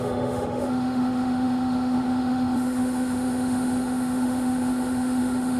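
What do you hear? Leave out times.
Workshop power tool running steadily with an even motor hum.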